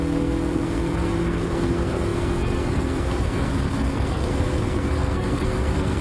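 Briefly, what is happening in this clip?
Spec Miata's 1.6-litre four-cylinder engine heard from inside the cockpit under hard track driving.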